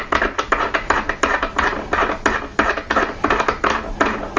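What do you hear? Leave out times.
Rapid, fairly regular metallic clicking of a hand tool driving long screws into a gaming chair's armrest.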